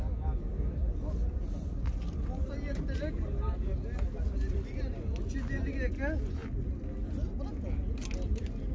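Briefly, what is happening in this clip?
Several people talking in the background, none close to the microphone, over a steady low rumble, with a few faint clicks.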